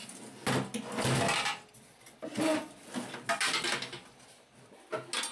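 Sheet-metal casing of a Sharp microwave oven being tipped and turned over on a tabletop: a run of clunks, bumps and scrapes, the loudest about half a second in.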